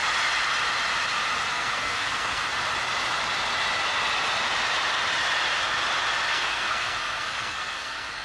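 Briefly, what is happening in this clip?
Electric locomotive hauling a long intermodal freight train of trailers and containers past.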